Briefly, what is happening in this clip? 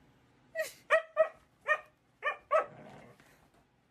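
Husky barking in short, sharp barks, about a dozen spaced irregularly.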